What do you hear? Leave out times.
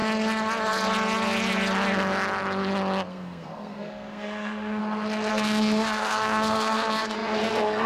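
Vintage racing sedans at speed on a road course, their engines running hard with small rises and falls in pitch as they shift and pass.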